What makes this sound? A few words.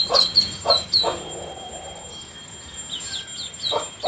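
duckling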